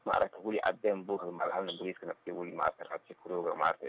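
Speech only: a man talking steadily in Somali with short pauses, the sound thin and narrow like a radio broadcast.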